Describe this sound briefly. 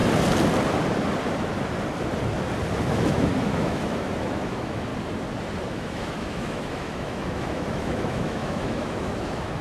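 Ocean surf breaking and washing in, with gusty wind rumbling on the microphone.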